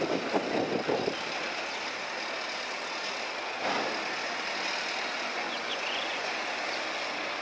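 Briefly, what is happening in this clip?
Heavy machinery working, its engine noise swelling and fading.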